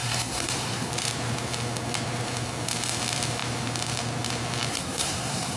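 Welding arc crackling and hissing, with sharp pops scattered through it over a steady low hum. It cuts off abruptly near the end.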